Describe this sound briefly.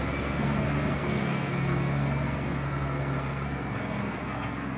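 Heavy diesel engine of a container reach stacker running.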